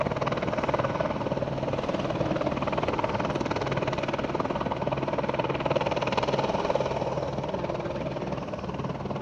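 Low-flying helicopter, its rotor beating in a rapid, steady chop over the engine's hum, growing a little louder partway through.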